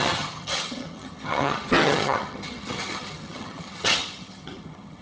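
Tissue paper and a cardboard box rustling as a heavy leather work boot is lifted out and handled. There are two sharp knocks, the louder about two seconds in and another about four seconds in, as the boot and box bump against the table.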